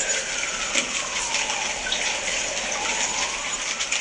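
Steady, loud rushing noise with a faint tone that slides down to about the middle and then back up, cutting in suddenly at the start and fading just after the end.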